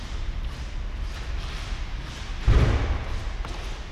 Panellinios indoor hall, Athen - hall ambience, birds, a man cleaning the floor
inside Panellinios indoor sport hall. I was attracted by birdsong inside, at the open door, thus entering. After a while, a man with squeaking shoes started to clean the wooden floor.
(Sony PCM D50, Primo EM172)
7 April 2016, 10:55